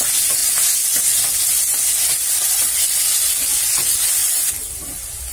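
Diced boiled potatoes and cumin seeds sizzling in hot oil in a steel kadhai, with a wooden spatula scraping and knocking against the pan as they are stirred. A little before the end the sizzle drops suddenly to a quieter level.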